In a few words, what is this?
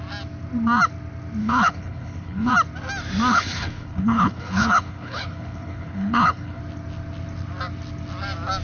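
goose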